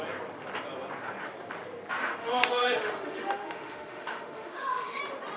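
Several men's voices chatting at once, none clearly in front, with scattered short sharp clicks and taps.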